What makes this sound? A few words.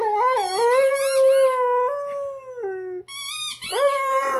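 dog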